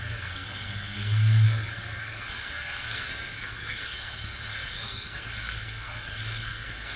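Radio-controlled 2WD short course trucks racing on an indoor dirt track: a steady mix of motor whine and tyres on dirt over a low hall hum, with a louder low rumble swelling briefly about one and a half seconds in.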